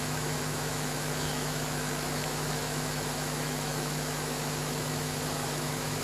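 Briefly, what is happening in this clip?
Steady hiss and electrical hum from a live microphone and sound system.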